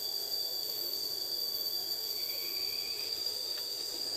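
A steady chorus of insects holding two continuous high-pitched tones, over a faint background hum.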